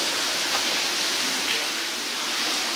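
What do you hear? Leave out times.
Steady, even hiss with nothing standing out, strongest in the upper range.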